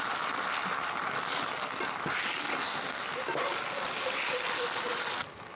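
Onions and ginger-garlic paste sizzling in hot oil in a metal pot as a metal spatula stirs them, with a few light scrapes of the spatula. The sizzle drops sharply near the end.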